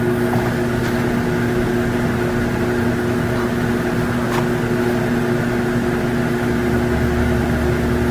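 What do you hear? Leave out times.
Steady low electrical hum over a soft hiss of room noise, with a few faint ticks.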